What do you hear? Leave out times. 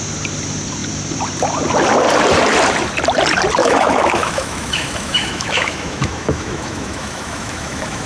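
Kayak paddling on a river: paddle blades dipping and water rushing and lapping around the hull.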